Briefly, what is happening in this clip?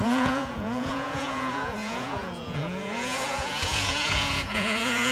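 Off-road rally car's engine revving hard, its pitch repeatedly climbing and dropping as the driver shifts and lifts through the turns.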